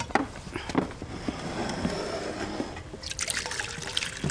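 Frying bacon and eggs sizzling and crackling in a pan, with many small pops and a hiss that thickens about three seconds in.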